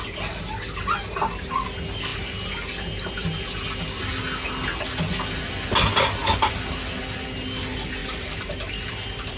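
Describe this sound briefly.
Kitchen tap running into a stainless-steel sink while dishes are washed by hand, with occasional clinks and knocks of dishware against the sink.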